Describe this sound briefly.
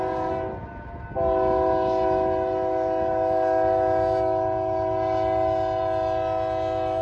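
Union Pacific freight locomotive's multi-chime air horn.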